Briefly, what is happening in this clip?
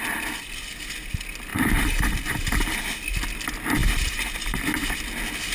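Downhill mountain bike rolling down a rocky dirt trail.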